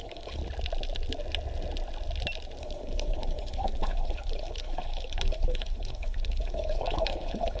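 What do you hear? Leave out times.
Muffled underwater sound: water rushing past and surges of air bubbles as a diver exhales, with a few sharp clicks.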